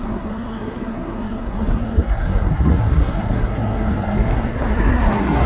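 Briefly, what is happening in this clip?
Wind rumbling on a bike-mounted camera's microphone while riding downhill.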